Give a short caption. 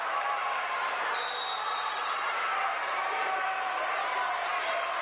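Arena crowd at a wrestling bout: many voices shouting and calling out at once, with scattered thumps from the wrestlers on the mat.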